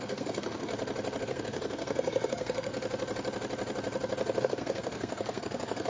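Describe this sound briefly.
Computerized sewing machine stitching a seam through two layers of cotton fabric, its needle running in rapid, even strokes.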